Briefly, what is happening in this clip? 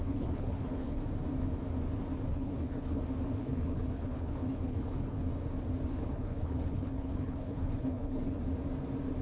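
Car cruising on an open highway, heard from inside the cabin: a steady low rumble of engine and tyre noise with a constant hum.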